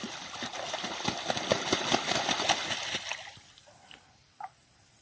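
Water splashing and churning at the pond's edge as Pekin ducks and Danish geese swim and dabble, a dense crackle of small splashes that fades out about three and a half seconds in.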